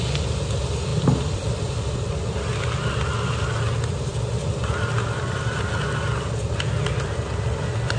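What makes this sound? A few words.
frying food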